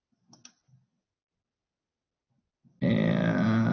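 Two quick faint mouse clicks about half a second in, then, about three seconds in, a loud, sudden grunt-like vocal sound from a man close to the microphone, lasting over a second.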